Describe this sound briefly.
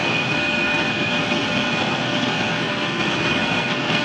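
Yak-42D's three rear-mounted turbofan engines heard from inside the passenger cabin during the climb after takeoff: a steady, loud rush with a high engine whine on top.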